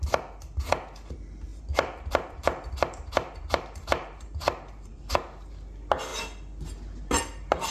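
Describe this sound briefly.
Chef's knife chopping tomatoes on a plastic cutting board.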